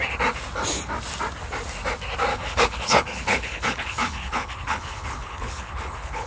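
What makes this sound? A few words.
dog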